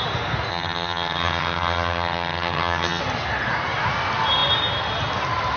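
Busy indoor volleyball hall: volleyballs being struck and bouncing on hardwood courts amid players' and spectators' voices. A sharp ball smack stands out about three seconds in, with brief high squeaks now and then.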